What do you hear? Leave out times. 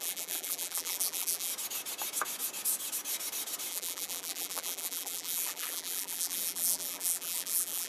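Steel blade of a Tosa-style multipurpose kitchen knife being rubbed back and forth on a wet whetstone.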